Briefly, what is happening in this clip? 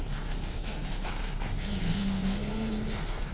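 Large shepherd dogs panting and scuffling as they play-wrestle.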